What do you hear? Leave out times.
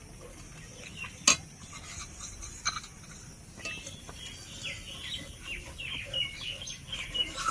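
Metal kitchenware clinking and knocking as a bowl of semolina is tipped into a pot of hot milk and stirred, with a few sharp clinks.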